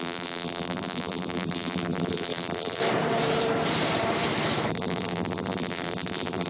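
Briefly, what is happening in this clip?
Steady vehicle and road noise, with no sharp knocks or bangs.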